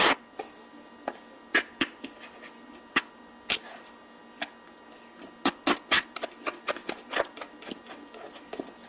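Kitchen knife knocking on a cutting board while dicing a tomato: sharp, irregular chops, with a quicker run of them about five and a half seconds in.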